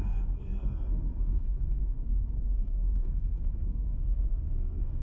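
Car driving, with a steady low rumble of engine and road noise that holds level throughout.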